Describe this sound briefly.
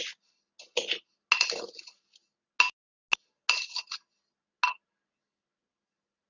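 Sugar being tipped and scooped from a container into a bowl on kitchen scales: a run of about ten clinks and scrapes, several with a short ringing note.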